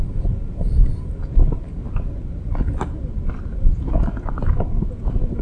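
Footsteps crunching irregularly on loose, rocky ground over a low rumble.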